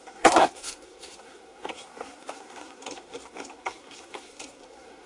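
A loud metallic clank just under half a second in, then a utensil knocking and clinking against a stainless steel bowl, about three knocks a second, as chicken pieces are stirred through a soy sauce marinade.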